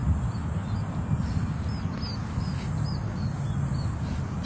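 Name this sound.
birds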